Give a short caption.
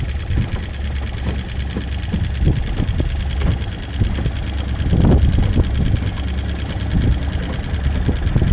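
A boat's motor running steadily on the water.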